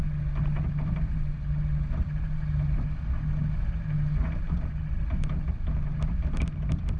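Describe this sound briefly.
A car driving steadily over a wet, potholed road: a steady low engine drone with road noise, and scattered small knocks and clicks.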